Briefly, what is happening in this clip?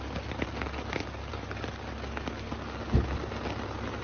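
Heavy rain falling and pattering on surfaces as a dense run of small drop ticks, over a steady low hum.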